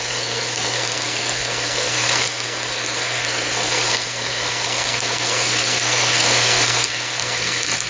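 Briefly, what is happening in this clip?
Breaded chicken breast cutlets shallow-frying in oil in a frying pan.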